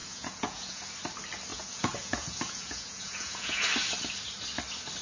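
A spoon stirs a liquid mix in a glass measuring cup, clinking irregularly against the glass, over the steady sizzle of a frying pan. A louder hissing swell comes about four seconds in.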